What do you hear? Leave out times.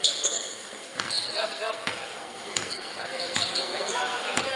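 Basketball game on a hardwood court: a ball being dribbled, many short high sneaker squeaks, and players and spectators calling out now and then.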